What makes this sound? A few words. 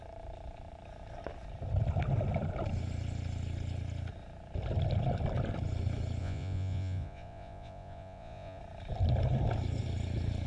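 water flow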